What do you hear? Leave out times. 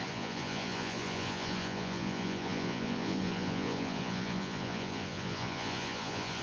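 Steady rain falling on foliage, an even hiss throughout.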